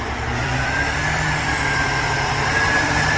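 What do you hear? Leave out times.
Heavy truck engine pulling under load as the stuck trailer is tugged.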